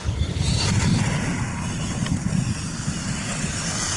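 Radio-controlled monster truck driving over a dirt course: a low, uneven rumble that rises and falls.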